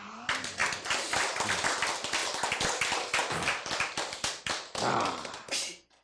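A roomful of people applauding, a dense run of claps lasting about five seconds, with a short laugh near the end before the sound cuts off suddenly.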